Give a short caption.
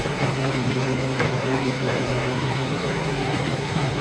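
Diesel engines of a Tata Hitachi Shinrai 76 HP backhoe loader and a Swaraj 744 tractor running together in a steady low hum while the backhoe works its digging arm over the tractor trolley.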